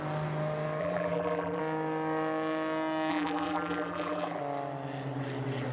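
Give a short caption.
Propeller-driven aerobatic monoplane's engine and propeller droning through a vertical dive and pull-out.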